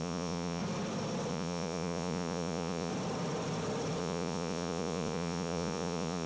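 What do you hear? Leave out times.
Helicopter in flight.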